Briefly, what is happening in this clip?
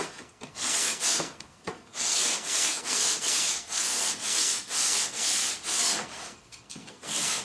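Hand sanding block with sandpaper rubbed back and forth along the edge of a wooden board.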